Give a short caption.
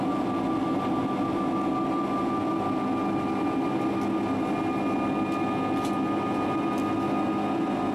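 Cabin noise of a Boeing 767-336ER in its climb, heard from a window seat beside its Rolls-Royce RB211 turbofan.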